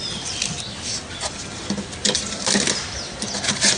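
Handling noise from the plastic parts of a solar insect light trap: a series of light knocks, clicks and rustles as the lamp unit and its funnel are picked up, with faint bird chirps near the start.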